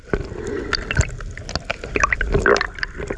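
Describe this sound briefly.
Water sloshing and gurgling around a camera held underwater and at the surface while a spearfisher swims, in irregular splashes and surges.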